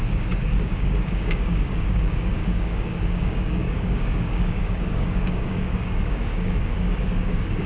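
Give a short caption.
Steady low rumble of road and engine noise heard from inside a moving car.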